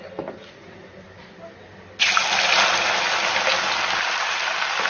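A sharp knock, then about two seconds in, boiled colocasia (taro root) slices go into hot oil in a steel kadai and a loud, steady deep-frying sizzle starts suddenly and keeps going.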